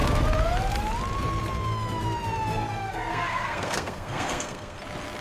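A fire truck's siren wailing, rising and then slowly falling in pitch, over a low rumble of crashing concrete rubble that fades away, with a few knocks about three and a half seconds in.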